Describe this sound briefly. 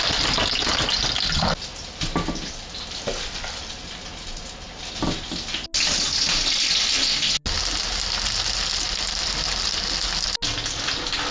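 Kitchen cooking sounds in a run of short cuts: plastic food packets and bags rustling, oil sizzling in a frying pan, and pots and pans clattering on a gas hob.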